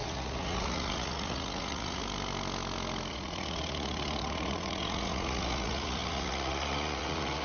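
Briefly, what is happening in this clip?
Rasant Kombitrak two-axle mountain mower's engine running as the machine drives.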